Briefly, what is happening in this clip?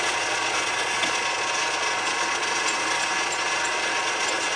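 Milling machine spindle and gearbox running at their slowest speed, driving a tapered tap into a 6 mm hole in steel. The steady mechanical whirr.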